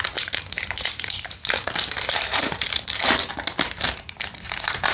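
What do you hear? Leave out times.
Foil Yu-Gi-Oh! booster pack wrapper crinkling and tearing as it is ripped open by hand, a dense, irregular crackle of foil.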